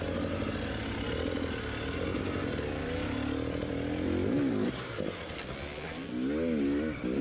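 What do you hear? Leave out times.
Enduro dirt bike engine revving up and down in repeated surges as the rider works the throttle over rough ground.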